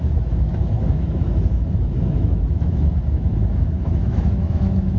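Boeing 777 on its landing roll heard from inside the cabin: a steady loud rumble of wheels and airframe on the runway, with a jolt right at the start as the main gear touches down and the ground spoilers deploy. A steady hum comes in near the end.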